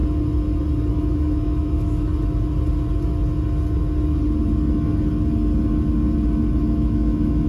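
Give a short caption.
Boeing 737-700's CFM56-7B turbofan engines at takeoff thrust, heard inside the cabin during the takeoff roll: a loud, steady engine drone with a steady hum over the low rumble of the wheels on the runway.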